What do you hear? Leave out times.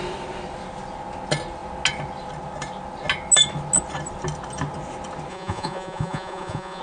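Metal clinks and knocks of a cast-iron Dutch oven lid being handled and lifted off to check the food: a string of sharp separate strikes.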